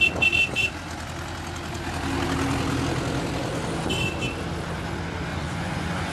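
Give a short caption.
Several farm tractors' diesel engines running steadily as they drive slowly past in a line.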